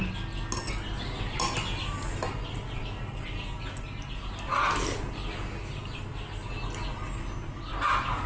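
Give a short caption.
Metal spoon and fork clinking and scraping on a plate of chicken soto, with a few sharp clinks.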